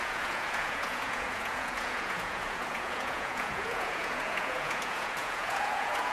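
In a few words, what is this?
audience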